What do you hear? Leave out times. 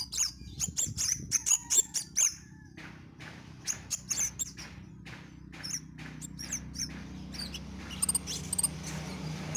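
Caged scarlet minivet (sepah raja) singing in rapid runs of short, high chirps, in bursts with brief pauses between.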